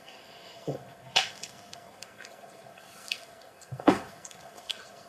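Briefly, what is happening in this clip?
Close-up eating sounds: chewing and wet mouth noises, with a few sharp clicks.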